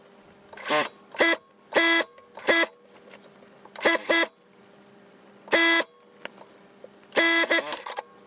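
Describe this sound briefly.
Computerized industrial lockstitch sewing machine running in short bursts, each a brief whine that speeds up and stops, about a dozen times as the fabric is fed through in stages.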